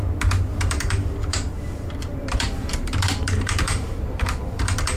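Computer keyboard being typed on: short clicks in small irregular runs with brief pauses between them, as a password is entered and then entered again to confirm.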